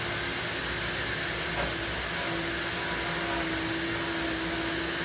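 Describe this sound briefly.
Steady, even background hiss of room noise, with a faint low hum under it.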